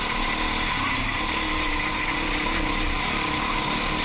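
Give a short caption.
Enduro dirt bike engine running up close, its pitch rising and falling with the throttle over a rough track.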